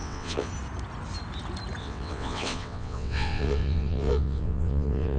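Wind rumbling on the microphone beside a lake, with birds calling: faint chirps, then a few louder calls in the second half.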